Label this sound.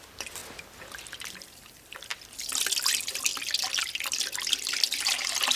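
water basin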